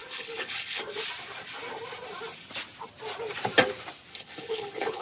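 Hand sanding of a vintage VW Beetle's steel decklid, a faint rasping rub in repeated back-and-forth strokes with a light squeak. A single sharp knock comes a little past three and a half seconds in.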